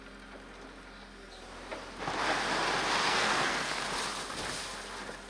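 Mini excavator's engine running steadily while a mass of snow, pushed by a log held in its grapple, slides off a roof in one long rushing pour that builds about one and a half seconds in, is loudest around the middle and fades away.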